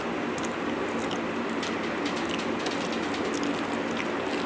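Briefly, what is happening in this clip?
Close-miked eating by hand: fingers squishing and mixing rice and fish on a steel plate and mouthfuls being chewed, heard as many small wet clicks over a steady background hiss.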